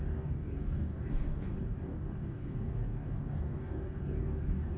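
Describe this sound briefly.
Steady low cabin rumble of an Airbus A330-300 taxiing, heard from a seat beside the wing, with its Rolls-Royce Trent 700 engines running steadily at low power.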